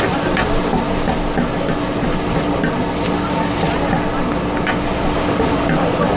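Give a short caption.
Food sizzling on a hot flat-top griddle while being stir-fried, with metal spatulas scraping and ticking against the griddle again and again.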